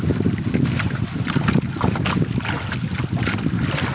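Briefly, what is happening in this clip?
Strong wind buffeting the microphone over choppy sea, with water slapping the wooden outrigger boat and many short splashes and knocks as a gill net is hauled aboard by hand.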